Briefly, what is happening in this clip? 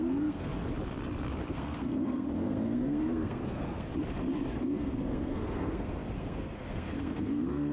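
Enduro motorcycle engine being ridden hard over a dirt trail, its pitch climbing and dropping again and again as the throttle opens and closes and the gears change.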